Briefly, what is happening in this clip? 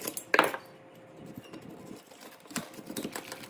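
Irregular metallic clinks, taps and scraping from hand tools working the burnt copper winding out of a three-phase electric motor's stator.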